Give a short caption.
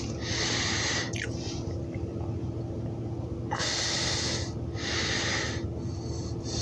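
Breathing close to the microphone.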